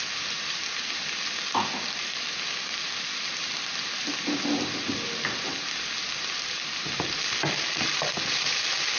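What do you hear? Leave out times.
Diced onions sizzling steadily in oil in a non-stick frying pan as they sweat down.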